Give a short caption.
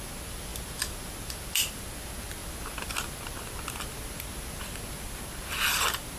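Knives being handled.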